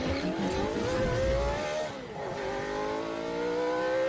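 Engine accelerating hard, its pitch climbing steadily, dropping briefly about two seconds in, then climbing again more slowly.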